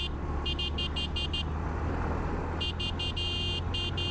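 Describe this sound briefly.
Yamaha MT-15's 155 cc single-cylinder engine running at steady cruising speed, with wind rush on the microphone.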